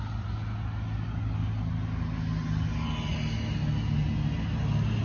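Steady low hum of two ultrasonic fog machines running, with the fans that blow out the mist and cool the units going continuously.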